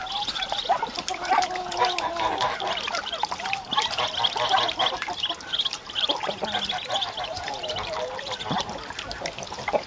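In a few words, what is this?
poultry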